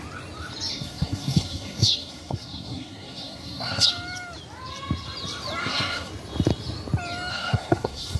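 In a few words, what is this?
kitten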